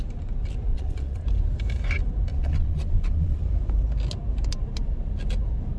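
A car driving slowly, heard from inside the cabin: a steady low rumble of engine and tyres, with scattered light clicks and rattles.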